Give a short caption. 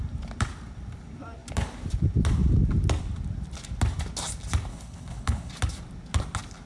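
A ball being dribbled on a concrete driveway in a game of one-on-one.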